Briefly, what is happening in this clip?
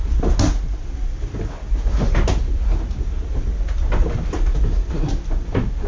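Irregular knocks and clatter, about a dozen, over a steady low rumble: handling noise as a black plastic laundry basket is held aloft and moved about with a body-worn camera.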